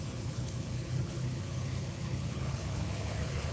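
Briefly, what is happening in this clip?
Steady low engine rumble, as of a motor vehicle running nearby.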